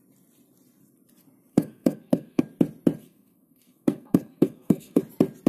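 Green bamboo tube knocked upright against a concrete floor, a hollow knock about four times half a second in two runs of about six and ten, packing the fish and fern-leaf stuffing down inside.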